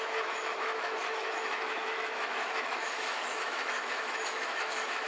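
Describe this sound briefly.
Bagging machinery running steadily: a constant hum under a dense mechanical rattle that does not let up.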